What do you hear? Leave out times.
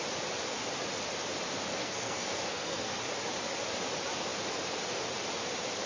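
Waterfall: water pouring over a rock lip and plunging into the gorge, a steady, unbroken rush.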